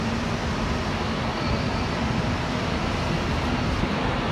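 Running noise inside a Concarril NS-88 rubber-tyred metro car in motion: a steady, loud rumble with no breaks.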